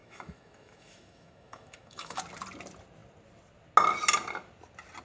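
Sliced carrots tipped from a plate into a pot of water, splashing and plopping in: a faint patter first, then one louder splash about three and a half seconds in.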